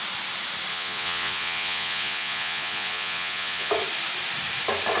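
Tomato-onion masala sizzling steadily in a frying pan as fried beef koftas are added to it.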